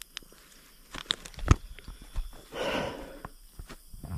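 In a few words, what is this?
grass rustling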